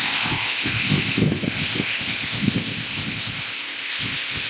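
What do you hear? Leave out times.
A very large flock of small songbirds massed in treetops, calling all at once in a dense, unbroken chatter.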